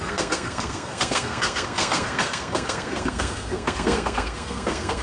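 Passenger train running on the line: its coach wheels clack over the rail joints amid a steady running rumble. The low rumble grows heavier about two-thirds of the way through.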